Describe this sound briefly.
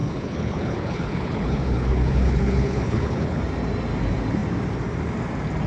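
City road traffic: buses and cars driving past over a steady hum of traffic noise.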